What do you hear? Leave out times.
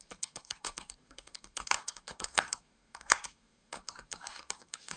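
Typing on a desktop computer keyboard: quick runs of keystrokes broken by short pauses.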